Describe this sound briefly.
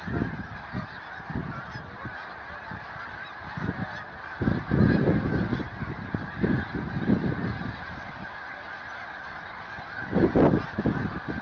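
A large flock of snow geese in flight, calling all at once in a dense, continuous chorus of honks.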